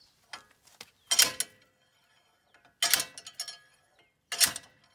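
Slide hammer's sliding weight slamming against its end stop three times, about a second and a half apart: sharp metal clanks that ring briefly, with light clicks between strikes. Each blow is jerking the front wheel hub out of the steering knuckle.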